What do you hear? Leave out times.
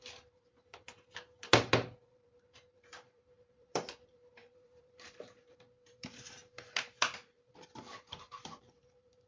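Small plastic toy furniture pieces being handled and set down on a hard tabletop: a string of irregular clicks and knocks with quiet gaps between them, over a faint steady hum.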